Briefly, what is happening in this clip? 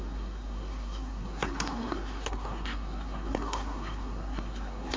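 Tennis rally on a clay court.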